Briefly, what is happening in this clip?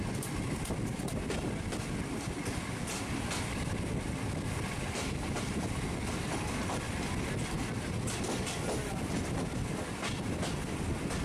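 Broad-gauge passenger coaches running along the track, heard from a window beside the coach: a steady loud rumble with wheels clicking irregularly over the rail joints.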